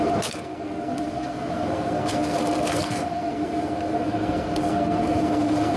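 Steady two-tone hum of a supermarket's refrigerated display shelves, with a few knocks and clinks as plastic juice bottles are taken off the shelf.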